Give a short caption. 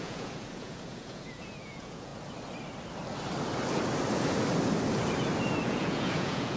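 Ocean surf washing onto a sandy beach.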